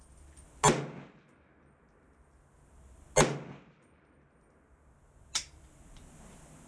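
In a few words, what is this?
rifle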